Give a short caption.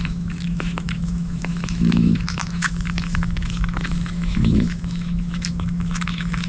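Newborn French bulldog puppies suckling at their mother's teats, with many small wet clicks and smacks.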